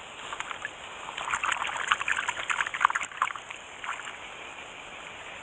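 Water lapping and trickling, with a crackle of small irregular clicks for a couple of seconds starting about one and a half seconds in.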